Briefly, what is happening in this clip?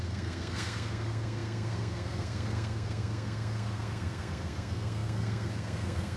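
Union Pacific manifest freight train passing at close range.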